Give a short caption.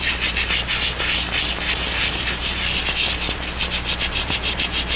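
A chorus of small night animals trilling.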